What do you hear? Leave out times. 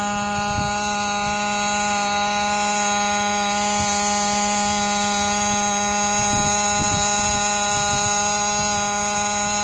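eirobotix D130 X4 hybrid quadcopter, internal-combustion and electric, flying: a steady hum that holds one pitch throughout.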